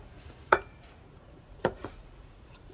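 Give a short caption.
Kitchen utensils and ceramic bowls being handled on a wooden table and cutting board: about seven irregular knocks and clinks, one ringing briefly like china.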